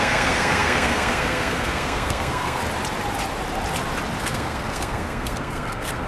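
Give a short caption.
Car traffic on a wet, snowy road.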